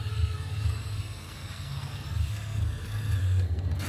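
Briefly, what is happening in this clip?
Radio-controlled model excavator's small electric motors and gearboxes whirring as the arm moves.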